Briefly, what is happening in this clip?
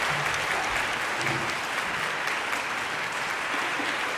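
Concert audience applauding.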